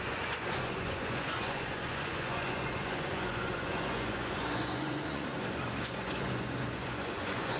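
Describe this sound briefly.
Diesel engine of a Manitowoc lattice-boom crawler crane running, a steady low drone under a high whine that rises and falls.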